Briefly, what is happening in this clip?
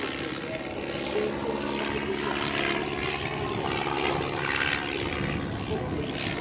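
De Havilland Tiger Moth biplane's four-cylinder inverted inline engine and propeller in flight, running steadily with the engine note shifting in pitch as it flies aerobatics.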